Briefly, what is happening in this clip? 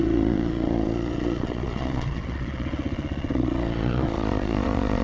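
Off-road motorcycle engine on the move.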